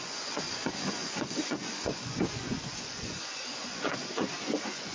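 A run of irregular, sharp knocks and taps, about ten in all, some in quick pairs with a short pause midway, over a steady faint hiss.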